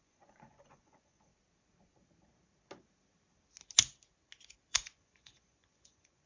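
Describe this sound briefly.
Small hard-plastic toy pieces clicking and tapping as they are handled and fitted together, in scattered bursts.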